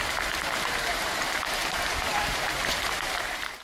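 Rain falling in woodland: a steady hiss with scattered single drops ticking. It cuts off abruptly just before the end.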